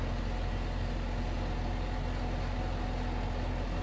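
A UD truck's diesel engine, heard from inside the cab, running steadily at a raised idle. It has just been restarted after a fuel filter change and is held at higher revs to push the air pocket out of the fuel line so it does not die.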